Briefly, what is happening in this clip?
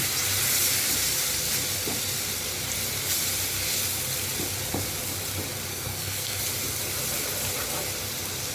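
Butter-and-flour roux sizzling steadily in a frying pan as milk is added a little at a time, with a wooden spatula stirring against the pan and a few faint scrapes.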